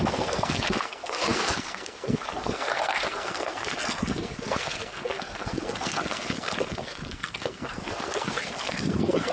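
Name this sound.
kayak paddle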